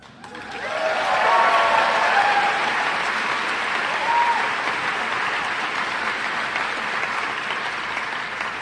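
Audience applauding: the clapping builds quickly about half a second in, holds steady, and dies away near the end.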